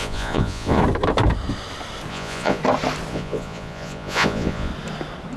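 Knocks and clunks of gear being handled on the kayak, then a steady low electric-motor hum lasting about three seconds from the Sniper Marine Sniper Pole, the kayak's electric shallow-water anchor, being raised to leave the spot.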